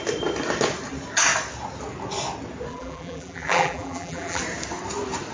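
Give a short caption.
A spoon knocking and scraping inside a stainless steel tumbler as wood apple pulp is mixed and mashed.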